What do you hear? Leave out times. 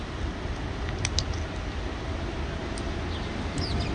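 Outdoor background with a steady low rumble, a few sharp clicks and a few brief high bird chirps.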